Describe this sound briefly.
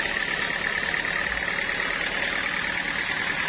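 Homemade band sawmill running, its band blade cutting through a large block of teak wood: a steady, even sawing noise with a high whine held over it.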